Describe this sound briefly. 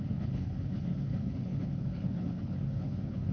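Electric inflatable blower running steadily, a constant low hum as it keeps the inflatable soft play walls and slide inflated.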